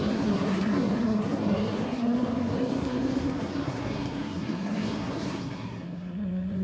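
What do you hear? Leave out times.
Race car engines passing one after another at speed, each engine note rising as the car approaches and dropping as it goes by, several cars overlapping.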